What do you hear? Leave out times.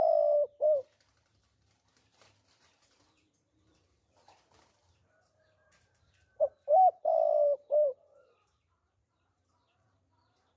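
Spotted dove cooing.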